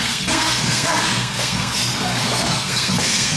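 Two grapplers scuffling and shifting on a vinyl training mat, with irregular rustles and soft thuds of bodies and gloves as one moves into mount.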